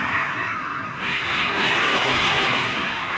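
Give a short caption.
A line of performance cars driving past one after another, about four pass-bys. Each engine swells and its pitch falls as the car goes by.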